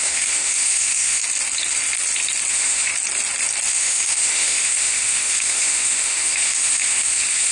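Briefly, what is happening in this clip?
Flour-coated small whole fish frying in hot olive oil in a pan: a steady sizzle with frequent small crackles, slowly growing louder as more fish go into the oil.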